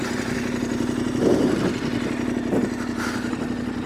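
KTM 1290 Adventure's V-twin engine idling steadily, with a couple of brief clunks over it.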